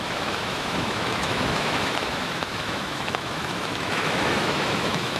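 Steady rain falling, an even hiss with a few faint drop ticks, fading in quickly at the start.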